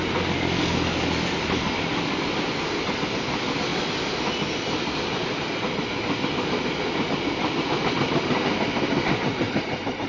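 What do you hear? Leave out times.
Indonesian diesel-hauled passenger train passing close by. First the locomotive's engine note grows louder as it approaches.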